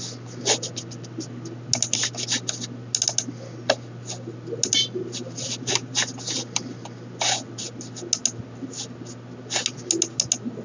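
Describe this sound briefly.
Irregular sharp clicks of a computer mouse and keyboard, scattered with gaps, some coming in quick pairs, over a faint steady low hum.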